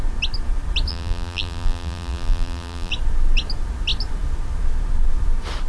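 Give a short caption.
A Pekin chick peeping.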